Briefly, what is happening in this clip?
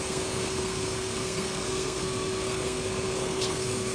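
Concrete mixer truck running with a steady hum as wet concrete slides down its chute.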